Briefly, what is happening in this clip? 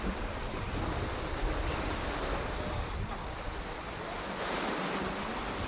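Small waves washing steadily onto a sandy shore, with wind noise on the microphone.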